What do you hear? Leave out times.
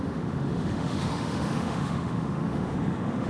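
Outdoor waterside ambience dominated by wind buffeting the microphone: a steady low rumble.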